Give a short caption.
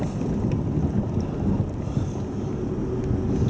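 Four-wheel-drive's engine and tyre noise heard inside the cabin while driving a dirt track.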